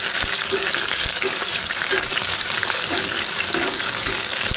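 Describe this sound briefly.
Battered chicken pieces deep-frying in hot oil in a kadai, a steady crackling sizzle over low-to-medium heat.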